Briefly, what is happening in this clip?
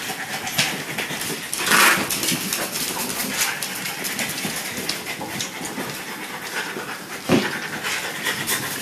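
French bulldog puppies playing with a basketball on a wooden floor: dog sounds and light clicks and scuffles from paws and the rolling ball.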